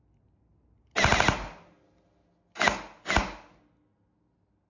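Gel blaster gearbox with an Eshooter Kestrel V3 Basic trigger unit cycling under motor power: a short full-auto burst of under a second, then two single semi-auto cycles about half a second apart, testing the switched semi and auto settings.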